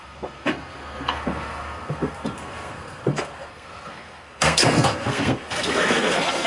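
Drama soundtrack of small knocks and clicks as objects are handled, then a louder clatter of sharp knocks about four and a half seconds in, followed by a second of rustling noise.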